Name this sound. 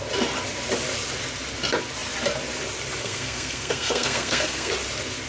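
stirring pot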